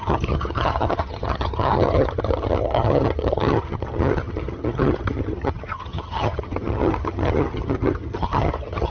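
A person biting and chewing chunks of snowy, frosty ice close to the microphone: a continuous run of crisp crunches, several a second.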